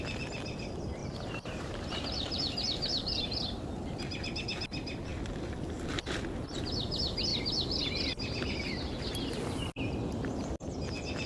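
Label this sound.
songbird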